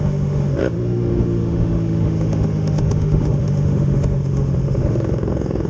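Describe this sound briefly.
Motorcycle engine running while riding, heard from the rider's helmet with wind noise on the microphone.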